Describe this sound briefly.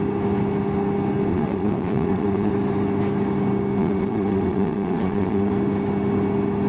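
Heavy diesel road-building machinery running at a constant speed: a loud, even engine hum.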